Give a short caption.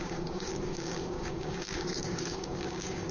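Quick, irregular crinkly rustles as a small furry toy mouse is wiggled and rubbed between the fingers.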